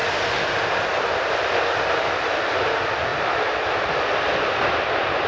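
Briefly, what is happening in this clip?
Jet airliner turbofan engines running steadily on the runway, a dense roar with a faint high whine.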